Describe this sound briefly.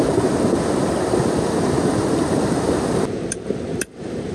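Steady rushing of a shallow stony river.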